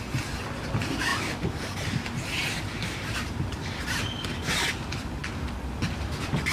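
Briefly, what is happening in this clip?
Bare feet and bodies thumping and scuffing on foam floor mats, with fabric rustling, as two dancers lift, land and shift weight against each other.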